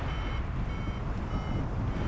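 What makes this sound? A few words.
variometer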